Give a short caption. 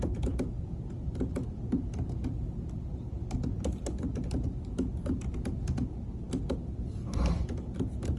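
Typing on a computer keyboard: irregular runs of key clicks over a steady low hum.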